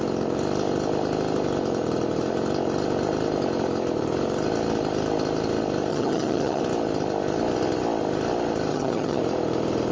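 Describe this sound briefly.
Small 28cc two-stroke grass-cutter engine running unmounted on its first test run, before being fitted to an RC plane.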